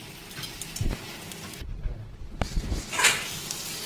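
A metal ladle knocking and scraping against a stainless steel cooking pot, two sharp knocks about a second apart near the start and middle and a short scrape later, over a faint steady hiss.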